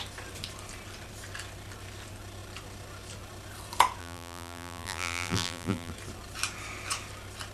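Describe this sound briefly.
Dog chewing a raw carrot: scattered crisp crunches and clicks.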